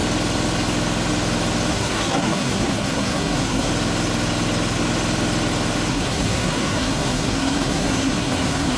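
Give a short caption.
An engine running steadily.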